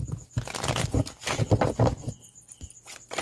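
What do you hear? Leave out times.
A deck of cards being shuffled by hand.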